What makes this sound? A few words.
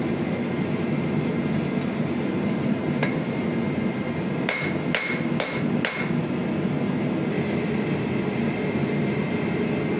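hammer and anvil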